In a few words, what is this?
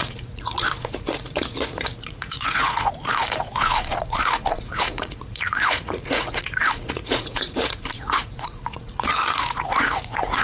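crunching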